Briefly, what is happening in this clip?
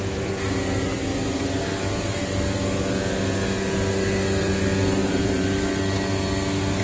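CNC flatbed knife cutting machine running with a steady humming drone.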